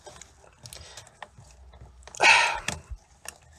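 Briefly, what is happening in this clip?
Hands working plastic fibre-optic connectors and wiring in a car's harness: a few light clicks and small handling noises.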